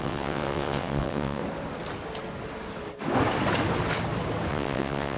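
Small sea waves washing over shoreline rocks, with wind buffeting the microphone; the surf gets louder about two and a half seconds in.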